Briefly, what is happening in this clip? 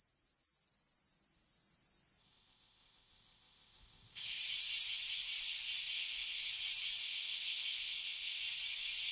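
A steady high hiss.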